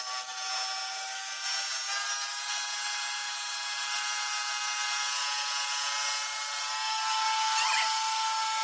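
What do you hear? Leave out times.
Pressure washer running steadily: a motor whine under the hiss of the water spray striking the wall.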